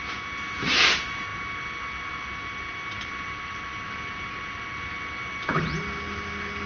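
A faint steady high whine, a click, and a short rustle about half a second in. About five and a half seconds in, the 3018 CNC router's stepper motor starts jogging the Y-axis bed at 500 mm per minute: its pitch rises briefly, then holds as a steady, quiet whine.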